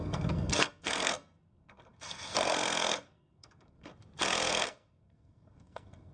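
Ridgid cordless impact driver hammering a bolt on a scooter's front wheel in three short bursts, the middle one the longest, with a click just before.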